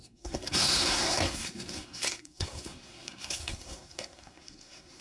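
Cardboard box flaps being pulled open and scraped back over a load of polystyrene packing peanuts, which rustle and creak. A loud scraping rustle comes about half a second in, then scattered clicks and softer rustling that die down near the end.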